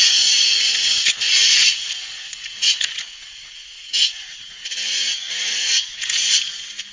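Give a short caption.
Motocross bike engine revving in repeated throttle bursts, its pitch rising and falling with each one.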